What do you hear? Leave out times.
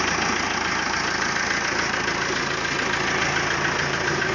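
Massey Ferguson 285 tractor's diesel engine idling steadily, with an even knocking clatter.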